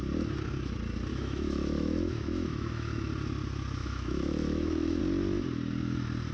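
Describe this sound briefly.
Motorcycle engine running steadily under way, with rattling and clatter from the ride.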